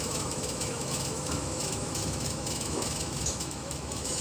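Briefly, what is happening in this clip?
Ride noise inside a moving diesel city bus, New World First Bus 6017: the engine and drivetrain run with a low rumble and a steady whine.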